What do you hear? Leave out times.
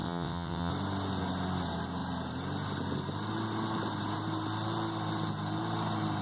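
Suzuki Samurai's engine running at low revs while rock crawling, the revs rising and falling over and over as the throttle is worked over the rocks.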